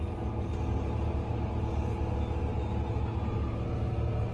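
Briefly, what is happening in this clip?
Farm tractor engine running steadily as the tractor drives along pulling a manure spreader, a constant low drone.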